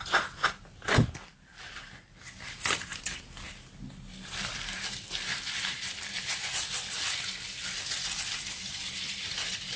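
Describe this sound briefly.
Close-up handling of rubber gloves filled with slime: scissors snipping into a glove, with squelching, tearing and crinkling of glove and slime, and several sharp clicks.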